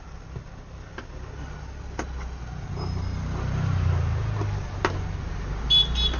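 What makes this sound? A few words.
vehicle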